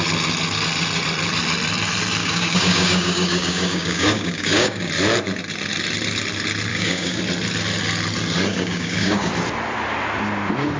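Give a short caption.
Supercar engine running at low revs.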